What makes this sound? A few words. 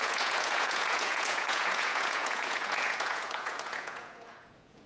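applause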